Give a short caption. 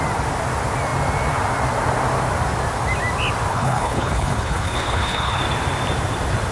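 Birds chirping and giving short whistled notes over a low outdoor rumble.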